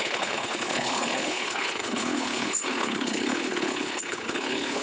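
Two-stroke Husqvarna enduro dirt bike engine running and being revved in short rising-and-falling blips, several times, while the rider holds the brakes to compress the suspension.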